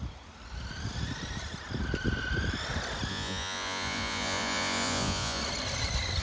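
Electric motor of an HBX mini RC monster truck whining as it drives, the pitch rising and bending with the throttle, over a low rumble. It gets louder from about a second in.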